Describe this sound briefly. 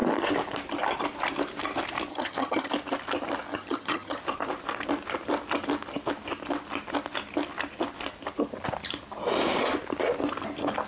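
Close-miked chewing of spaghetti with shrimp and mushrooms: steady rapid wet mouth clicks.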